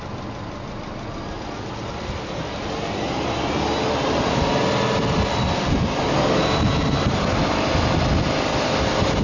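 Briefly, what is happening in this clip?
Subaru Legacy B4 2.0GT spec.B's turbocharged 2.0-litre flat-four (boxer) engine running, first at a steady idle.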